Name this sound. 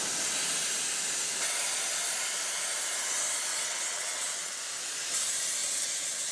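steam locomotive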